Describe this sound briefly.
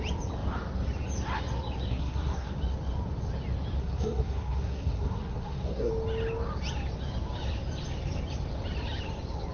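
Many small songbirds calling at once: scattered short chirps, quick rattling trills and brief downward-sliding whistled notes, with a few short low hooting notes, over a steady low background rumble.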